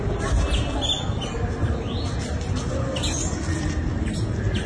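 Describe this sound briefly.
Repeated short, high-pitched chirps and squeaks, some sliding in pitch, over a steady low rustling.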